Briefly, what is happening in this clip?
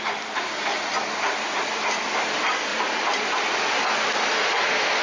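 Nilgiri Mountain Railway X-class steam locomotive drawing in alongside the platform.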